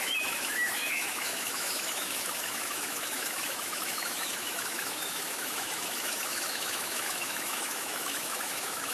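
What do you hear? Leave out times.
Steady hiss of flowing water, like a stream or brook.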